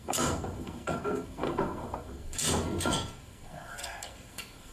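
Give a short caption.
Channel-lock pliers being handled on copper pipe and brass fittings: irregular metal clicks, knocks and scrapes.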